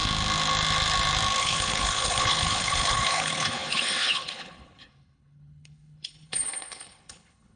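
Milwaukee M18 FUEL high-torque cordless impact wrench hammering on a stump-grinder tooth bolt for about three seconds to break it loose, then two brief bursts as the loosened nut is spun off.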